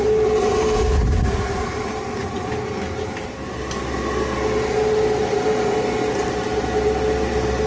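Homemade 5-gallon bucket swamp cooler running: its 120 mm computer fan and small water pump give a steady pitched hum. A loud low thump about half a second in as the bucket is handled and tipped.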